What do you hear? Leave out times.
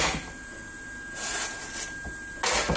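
Irregular sharp clicks and knocks of a plastic rolling pin and dough sheet against a plastic cutting board as samosa pastry is rolled out and handled.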